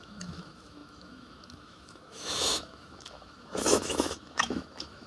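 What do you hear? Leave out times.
A person eating close to the microphone: scattered wet clicks of chewing and biting, with a few louder noisy bursts of mouth sound.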